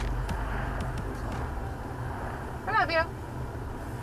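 Steady engine and road rumble heard inside the cabin of a moving car.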